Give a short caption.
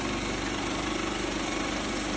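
Woodland Mills HM122 portable bandsaw mill running steadily under power, its small gas engine driving a freshly fitted band blade through a log.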